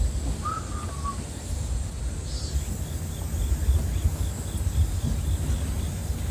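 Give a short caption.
Lakeside outdoor ambience.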